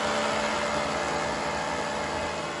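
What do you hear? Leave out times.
Vitamix blender motor running at speed, blending a milk-and-banana smoothie.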